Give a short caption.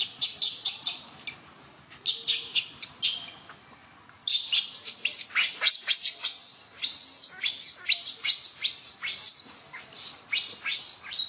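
Baby macaque crying.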